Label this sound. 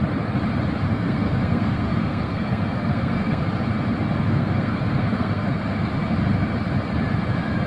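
drilling rig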